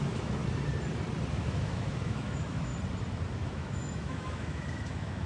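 Street traffic: a steady rumble of passing motorbikes and other vehicles.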